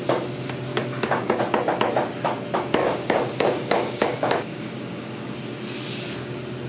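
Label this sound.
stitching machine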